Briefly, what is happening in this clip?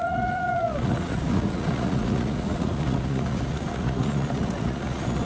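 Hurricane wind gusting hard with driving rain, buffeting the microphone as a loud, steady rushing noise.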